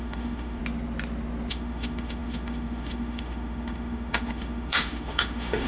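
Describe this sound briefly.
Scattered sharp clicks, taps and light crinkling from trading cards and their packaging being handled, over a steady low hum.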